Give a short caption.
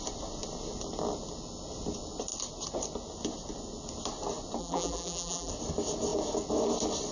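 Origami paper being folded by hand: faint, irregular crinkles, taps and scrapes as fingers press and crease the folds and the sheet slides on a wooden tabletop.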